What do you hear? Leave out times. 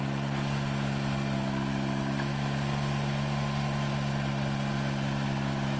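Terramite T9 backhoe loader's Perkins diesel engine running at a steady speed, with a few light knocks over the engine sound.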